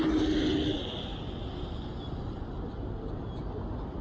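Street traffic on a wet city road: a vehicle passes with a steady hum and tyre hiss in the first second, then fades into a steady low traffic rumble.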